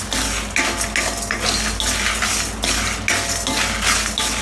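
A spatula stirring coriander seeds, dried red chillies, dal and coconut pieces as they roast in a metal kadai for sambar powder: irregular scrapes and sharp clicks against the pan, about two a second.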